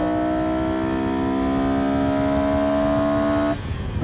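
Honda S2000's F20C four-cylinder engine pulling hard in second gear through the VTEC range, its revs climbing steadily with a loud induction note from the K&N FIPK open-cone intake. About three and a half seconds in the note breaks off briefly, then comes back steady.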